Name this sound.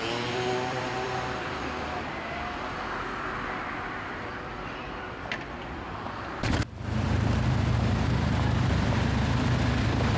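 scooter engine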